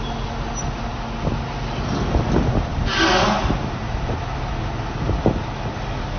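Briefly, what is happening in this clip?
Toyota Land Cruiser GXR's V6 petrol engine running as the SUV creeps forward at low speed, a steady low rumble.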